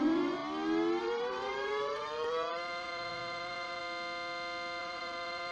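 The New York Yankees siren used as a hockey goal horn, signalling a goal: it winds up with its pitch rising for about three seconds, then holds a steady wail.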